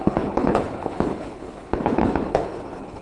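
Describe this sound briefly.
Firecrackers going off in dense, rapid volleys of sharp cracks, swelling and easing in waves.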